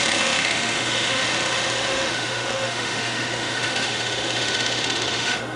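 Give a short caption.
Negative rake scraper taking a light finishing cut on a wooden bowl spinning on a wood lathe: a steady scraping hiss of wood shavings coming off. It stops and starts again several times, over a steady low hum that carries on throughout.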